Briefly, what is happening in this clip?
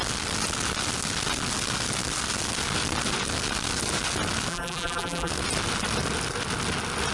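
Wind rushing over the microphone of a camera mounted on a track bicycle riding the velodrome at speed, a loud, steady roar of noise.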